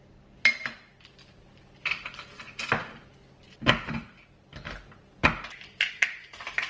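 A knife chopping chocolate discs on a wooden cutting board, with sharp knocks about a second apart. Near the end comes a denser clatter as chocolate discs are tipped from a glass jar into a mixing bowl.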